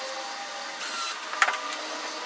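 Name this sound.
electric drill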